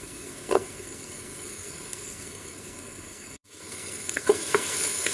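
Garlic, ginger and sliced red onion sizzling in hot olive oil in a pressure cooker pot, with a single knock about half a second in. After a brief cut-out about two-thirds through, the sizzling comes back louder with a wooden spatula clicking and scraping against the pot as the aromatics are stirred.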